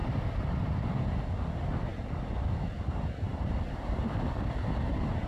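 Wind noise on the microphone over small waves washing against the boulders at the water's edge, steady with no distinct events.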